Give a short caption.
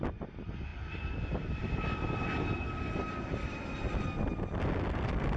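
Boeing 757-200's Rolls-Royce RB211 jet engines on final approach, passing low overhead: a rumble that grows louder.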